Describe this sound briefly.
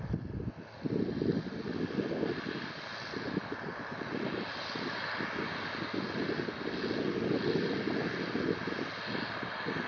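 John Deere 9520 articulated tractor's six-cylinder turbo diesel running steadily under load as it pulls a tillage implement through the soil, a continuous drone that grows louder as the tractor comes closer.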